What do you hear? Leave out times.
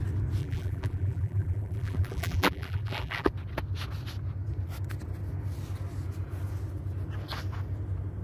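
Steady low machine hum.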